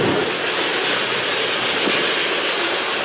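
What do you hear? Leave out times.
Freight cars rolling past at close range, their steel wheels rumbling on the rails.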